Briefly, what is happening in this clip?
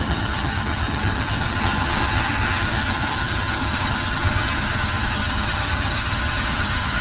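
Vertical band sawmill running steadily, its blade sawing lengthwise through a mahogany log as the log is pushed through, over a fast, even pulse from the machine's drive.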